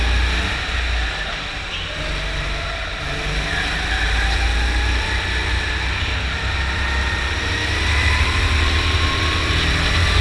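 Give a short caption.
Go-karts lapping a track, heard from on board: the motors' pitch rises and falls again and again as they speed up out of corners and slow into them, over a steady low rumble of the kart's vibration.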